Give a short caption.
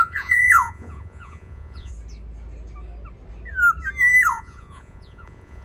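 Black-naped orioles calling in an aviary.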